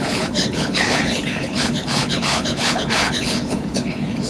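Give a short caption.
Children slurping spicy instant noodles and breathing hard through the mouth from the chili heat: a quick, irregular run of short sucking and huffing sounds.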